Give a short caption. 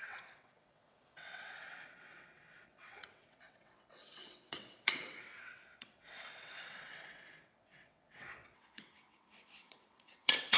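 Light scraping and small metallic clicks as a steel blade and block are slid against a steel height gauge to scribe layout lines.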